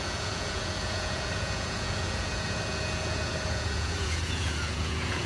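Sharper Image centrifugal juicer running steadily, its motor whirring as it grinds ripe star fruit fed into the top chute.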